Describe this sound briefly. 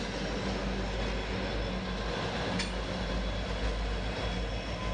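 Two Norfolk Southern diesel helper locomotives pushing at the rear of a double-stack intermodal train go past, engines running under load with a steady low rumble and wheels rolling on the rail.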